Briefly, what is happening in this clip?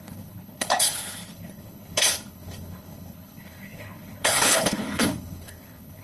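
Stainless-steel kitchen containers and utensils clinking and clanking in scattered knocks as they are picked up and set down.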